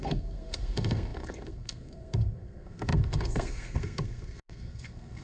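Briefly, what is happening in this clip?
Irregular knocks, clunks and rattles of fishing gear being handled on a kayak's hull.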